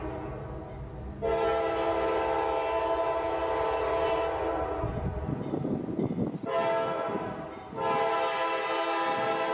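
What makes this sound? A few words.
train horn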